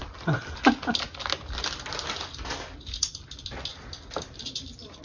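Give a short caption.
A cat crunching dry kibble from a bowl.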